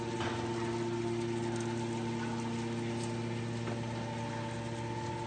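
Hydraulic power unit of a 200-ton automatic scrap metal baler running, its electric motor and pump giving a steady, even hum.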